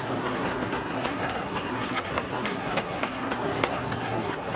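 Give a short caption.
Empty diesel-hauled freight train passing close by. The locomotive's engine comes first.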